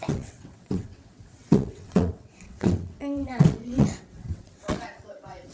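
A girl's voice, muffled and indistinct, with a run of sharp knocks and bumps about a second apart.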